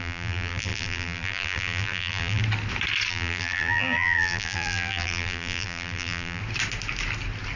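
Dogs crunching popcorn: a run of short, dry, crackly clicks, heaviest in the first half. A rooster crows once, briefly, about three and a half seconds in.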